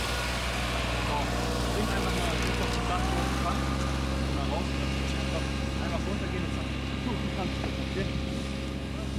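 Ride-on lawn mower engine running steadily as the mower drives across the pitch, a continuous low hum.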